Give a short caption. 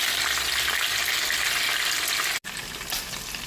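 Whole fish shallow-frying in hot oil in a frying pan: a steady dense sizzle with scattered pops of spitting oil.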